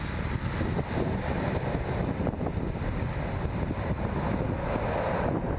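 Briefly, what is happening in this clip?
Small propeller aircraft landing.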